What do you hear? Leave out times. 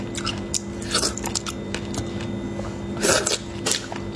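Close-up eating of small boiled sea snails.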